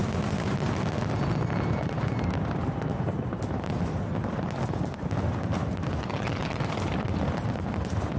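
A large fireworks display: shells bursting in rapid succession, with many sharp bangs and crackles over a continuous deep rumble, heaviest in the first couple of seconds.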